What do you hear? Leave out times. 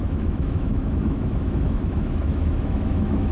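A Dacia Duster driving off-road: a steady, heavy low rumble of engine and tyres on a rough track.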